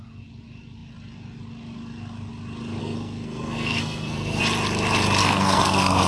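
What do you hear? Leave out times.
Light aircraft engines and propellers departing.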